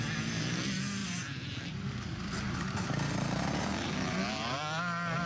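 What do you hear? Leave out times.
Enduro dirt bike engines revving hard, the pitch rising and falling as the riders accelerate and change gear through the corners.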